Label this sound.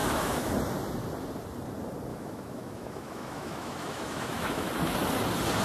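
ocean waves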